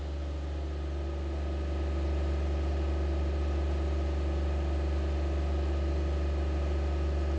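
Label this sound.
engine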